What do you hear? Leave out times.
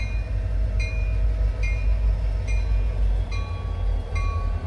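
Grade-crossing bell ringing steadily while an approaching freight train's diesel locomotive rumbles in, louder as it nears. The locomotive's air horn sounds two brief blasts.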